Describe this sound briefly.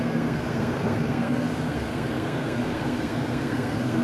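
Ring spinning frames running in a spinning mill: a loud, steady drone of thousands of spindles with an even hum.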